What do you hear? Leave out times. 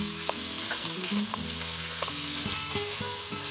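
Goat ribs with lemongrass, ginger and shallots sizzling in hot oil in a pot as they are stirred with wooden chopsticks: a steady sizzle with occasional clicks of the chopsticks against the pot.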